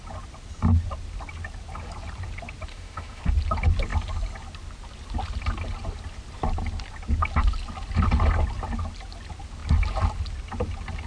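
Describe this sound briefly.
Kayak paddling on calm water: paddle blades dipping and splashing and water lapping at the hull.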